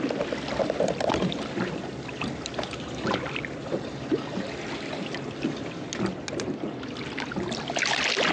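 Water sloshing against a boat hull, with scattered sharp clicks and knocks. About eight seconds in comes a louder splash as a hooked shark thrashes at the surface.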